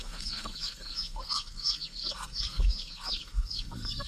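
A brood of young chicks peeping continuously: a quick run of short, high chirps, about four or five a second.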